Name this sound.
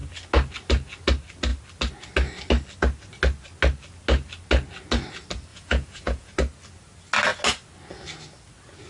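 ink pad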